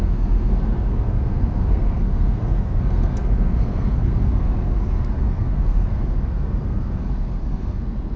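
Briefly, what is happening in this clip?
Car cruising at motorway speed.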